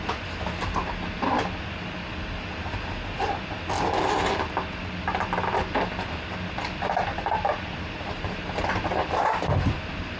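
A cardboard Spalding basketball box being handled and its flaps folded and tucked shut: intermittent rustling, scraping and small clicks of the cardboard, with a dull thump a little after nine seconds in.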